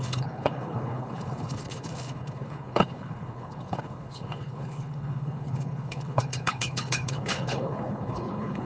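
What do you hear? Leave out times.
Gloved hands handling small objects on a wooden table: scattered clinks, taps and scrapes.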